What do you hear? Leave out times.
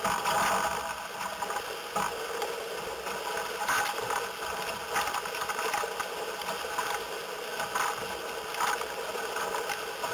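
Wind buffeting the microphone of a deck-mounted camera on an F16 sailing catamaran under way, with a steady rush of water and irregular rattling.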